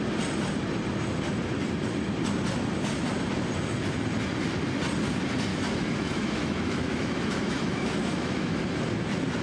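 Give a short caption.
Freight train of timber-laden wagons rolling past in an underground station: a loud, steady rumble with clickety-clack of wheels over rail joints.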